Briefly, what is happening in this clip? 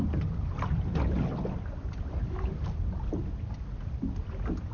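Wind on the microphone and water against a small boat's hull, a steady low rumble, with scattered light knocks and clicks from handling fishing tackle.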